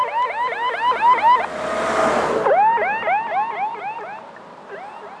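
A vehicle siren sounding a rapid up-and-down yelp, about four sweeps a second, as the vehicle passes close by with a rush of engine and road noise about two seconds in. Its pitch then drops and the siren fades as it moves away.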